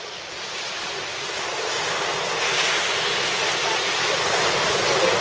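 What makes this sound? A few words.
ocean waves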